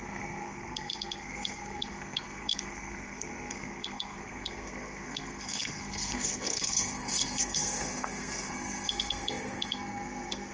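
Geiger-counter dosimeter clicking at random intervals, one to three sharp clicks a second, each registering a detected particle. Denser crackling and rustling noise from about halfway through for roughly two seconds.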